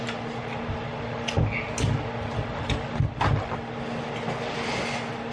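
Steady low room hum, with several short knocks and clicks in the middle.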